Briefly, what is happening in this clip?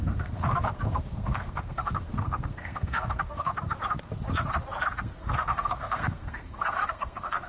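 Many wood frogs calling at once in a breeding pool: a dense, unbroken chorus of short, hoarse clucking calls that can be mistaken for crows, the sound of the frogs' early-spring breeding.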